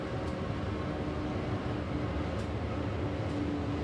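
Several MRS diesel-electric freight locomotives running in multiple as they pass close by, a steady heavy engine drone with a wavering low note over it.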